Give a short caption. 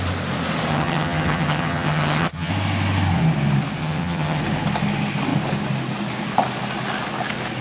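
Pickup truck towing an enclosed trailer, its engine running steadily with tyre noise on wet pavement.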